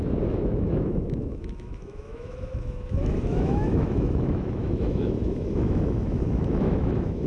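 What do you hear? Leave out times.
Wind buffeting the microphone of an onboard camera on a Surron X electric dirt bike riding along.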